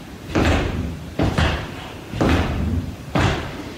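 Feet landing on a hard floor with each side-to-side speed-skater hop, a thud about once a second, some landing in quick pairs.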